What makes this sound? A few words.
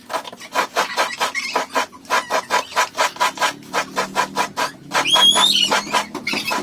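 coconut grater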